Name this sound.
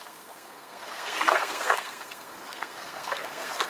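water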